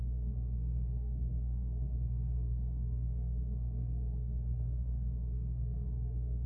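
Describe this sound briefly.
Refrigerator running: a steady low hum, heard from inside the closed fridge.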